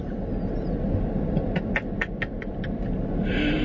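Steady rumble of a car's engine and air conditioning heard inside the cabin, with a quick run of sharp clicks about halfway through and a short hiss near the end.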